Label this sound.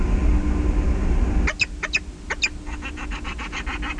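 falcon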